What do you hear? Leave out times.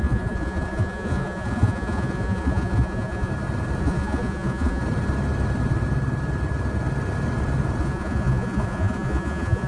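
Helicopter running with its rotor turning and turbine whining, heard from on board.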